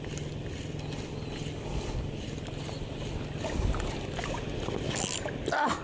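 Steady hiss of wind and water, broken about five and a half seconds in by a short noisy burst and then a loud, brief vocal exclamation that rises and falls in pitch.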